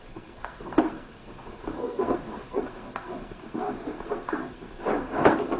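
A Yamaha R1's front fork tube being worked loose and slid down through its triple clamps, making irregular metal scraping and rubbing. There is a sharp click about a second in and a louder knock about five and a half seconds in.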